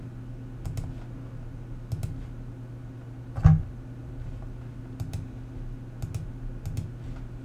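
Scattered clicks of a computer being operated at a desk, about half a dozen, the loudest about three seconds in, over a faint steady low hum.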